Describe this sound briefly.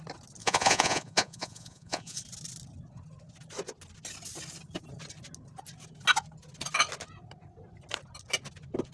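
Hands patting a ball of maize-flour dough flat between the palms to shape makki ki roti: irregular clusters of soft slaps, with scattered sharp clicks in between.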